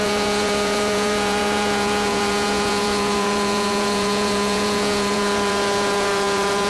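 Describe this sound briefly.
Stihl 026 two-stroke chainsaw engine with a new, unmodified aftermarket big-bore cylinder running at full throttle against a dyno's load.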